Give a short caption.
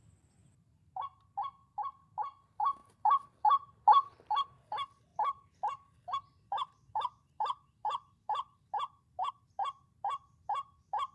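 White-breasted waterhen 'kwak' call played on a loop from a speaker as a lure.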